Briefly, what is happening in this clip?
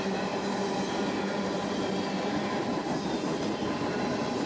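Freight train's tank cars and covered hoppers rolling past close by: a steady loud rumble and clatter of steel wheels over the rails, with a thin steady wheel squeal running through it.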